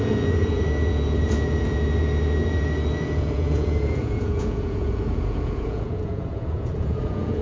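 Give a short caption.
Dennis Trident double-decker bus's turbocharged diesel engine pulling, heard from inside the saloon, with a steady high turbo whine over the engine's rumble.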